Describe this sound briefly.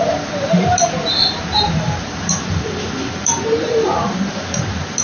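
Computer mouse clicking.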